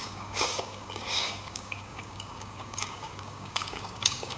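Close-miked chewing and lip smacking on a mouthful of rice and beef, with small wet clicks scattered throughout, over a steady low hum.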